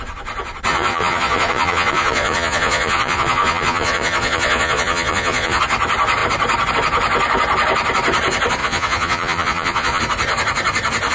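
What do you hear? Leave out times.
A hand file rasping steadily across cast iron as the rough base of an old vice is filed down.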